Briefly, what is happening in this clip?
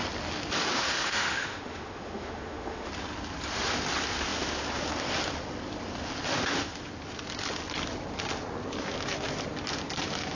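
Expanded clay pebbles poured from large bags into a grow bed, a rattling hiss of pebbles, with the bags rustling.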